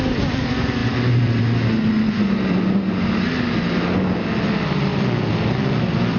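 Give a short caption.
Multirotor drone's electric motors and propellers whirring, recorded by the onboard camera.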